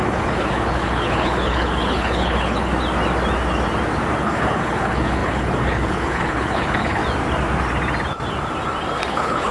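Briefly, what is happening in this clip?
Container freight train rolling past on the far riverbank, a steady running noise with a low hum under it, while small birds chirp.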